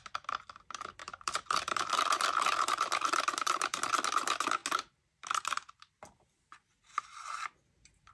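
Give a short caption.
Metal palette knife stirring and scraping paint around a small cup, in three long runs of rapid small scrapes with short pauses between.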